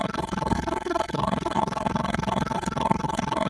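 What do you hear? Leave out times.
A steady, unchanging hum made of many held tones.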